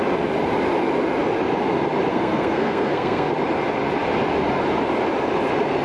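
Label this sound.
train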